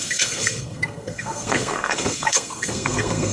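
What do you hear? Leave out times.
Inside a car's cabin while driving: a steady low engine and road hum, with irregular sharp clicks and taps.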